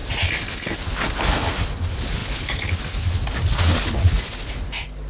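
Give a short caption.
Irregular clicks and scraping.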